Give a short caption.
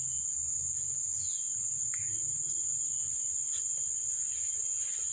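A steady high-pitched insect chorus drones without a break.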